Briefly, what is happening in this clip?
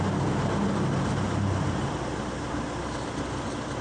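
Street ambience with a steady low hum.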